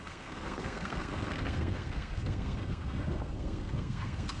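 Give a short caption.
Mountain bike rolling fast down a dirt singletrack: steady tyre rumble, rattling of the bike and wind noise on the handlebar-mounted microphone.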